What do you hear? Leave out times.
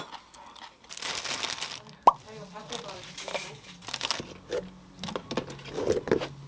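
Kitchen knife chopping an onion on a wooden cutting board.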